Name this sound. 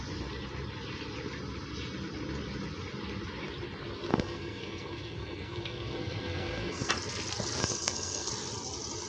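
knife chopping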